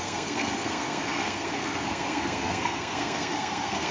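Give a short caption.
Maize dehusking and shelling machine running steadily while threshing cobs, a continuous loud mechanical noise with no break, as shelled kernels pour from its outlet chute.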